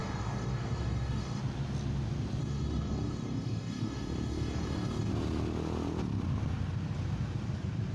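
Approaching diesel passenger train: a steady low engine drone. Near the end, the locomotive's horn starts sounding one loud, steady chord, the start of a 'telolet' horn greeting.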